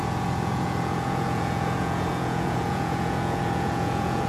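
Microlight aircraft's engine and propeller running steadily at climb power, heard from inside the cockpit as the plane climbs away after takeoff.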